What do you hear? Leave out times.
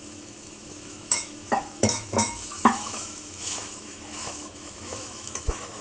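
Wooden spatula knocking and scraping in a frying pan as mashed potatoes are stirred into a fried spice mixture.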